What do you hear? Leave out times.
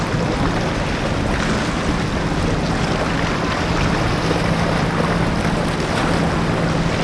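Boat engine running on the water, a faint steady low hum under a steady wash of wind noise on the microphone.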